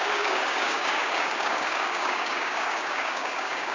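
Congregation applauding, a dense patter of many hands clapping that slowly dies down.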